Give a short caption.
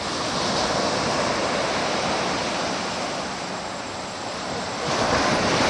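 Ocean surf breaking on a beach.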